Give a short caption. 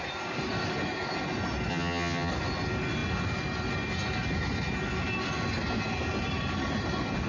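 Freight train of container well cars rolling past a grade crossing: steady wheel-on-rail rumble with clicks over the rail joints.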